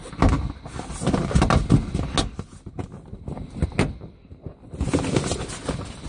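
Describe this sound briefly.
Hands working on a convertible top's material: irregular clicks and taps of fasteners being snapped back into place, with rustling.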